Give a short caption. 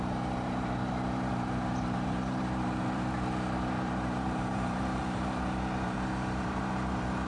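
A steady engine drone at an unchanging pitch.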